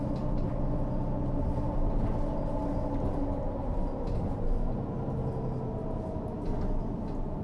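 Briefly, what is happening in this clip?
Mercedes-Benz O 530 Citaro city bus under way, heard from on board. The engine drones steadily, and a whine rises and falls in pitch several times as the bus speeds up and slows.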